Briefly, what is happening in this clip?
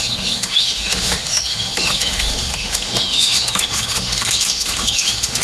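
Many small finches chirping continuously in quick, overlapping high notes, with scattered sharp clicks and knocks from the plastic nest being handled.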